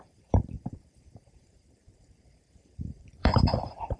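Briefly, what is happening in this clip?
Handling noise from a hand-moved camera: a few sharp clicks early on.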